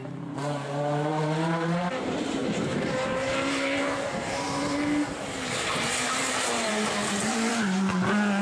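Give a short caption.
Race car engines revving hard as they pass, rising and falling in pitch through gear changes, in a run of short clips that cut off abruptly; the first is a classic Mk1 Ford Escort rally car.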